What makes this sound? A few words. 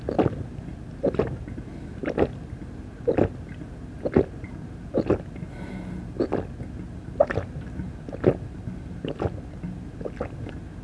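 gulping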